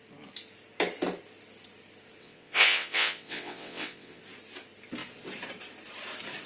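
Hands rummaging in a cardboard box: cardboard scraping and rustling, with a few sharp knocks and clatters, the loudest a little over two and a half seconds in.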